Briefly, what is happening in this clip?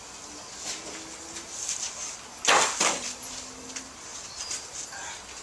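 Rotten wooden fence boards being broken and torn off by hand: sharp cracks and snaps of splitting wood, with splintering crackle in between.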